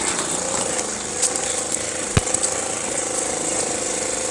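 Small ATV engine running steadily, with one sharp click a little over two seconds in.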